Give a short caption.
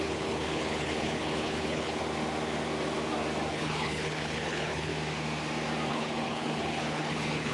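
A light aircraft's engine and propeller running steadily in cruise, heard inside the cabin as an even drone of several low tones over a constant rush of air.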